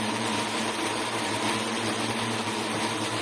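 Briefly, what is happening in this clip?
Textile yarn machines running: a steady, even mechanical whir with a constant hum underneath.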